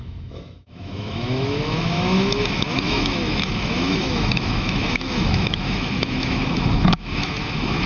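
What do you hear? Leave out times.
Motorcycle engines revved hard again and again inside a tunnel, the pitch climbing and falling with each blip and echoing off the tunnel walls.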